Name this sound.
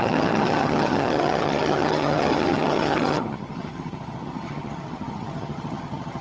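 motorcycle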